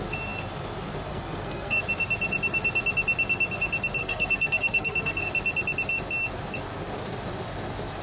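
Gas leak detector (TOPTES PT199) alarm beeping in a high tone as its sensor picks up gas at a stove burner. A few beeps, a pause of about a second, then a fast, even run of beeps for several seconds that stops about six and a half seconds in.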